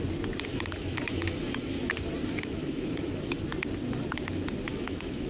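Steady rainfall, with irregular sharp taps of raindrops landing close to the microphone, several a second.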